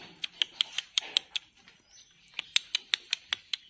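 A young goat's hooves clicking on a bamboo slat floor as it walks, in two quick runs of sharp clicks: one in the first second and a half, one over the last second and a half.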